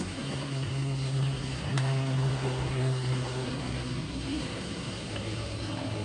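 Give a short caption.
Shrimp, octopus and meat stir-frying in a metal wok: a steady sizzle, with a few sharp clicks of the metal spatula and chopsticks against the pan. A low engine-like hum runs underneath.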